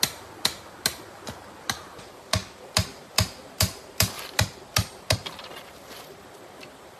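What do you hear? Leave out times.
A brief rustle.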